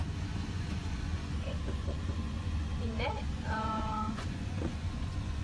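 One sharp click as the aircraft lavatory door lock latch is slid, over the steady low hum of the airliner cabin.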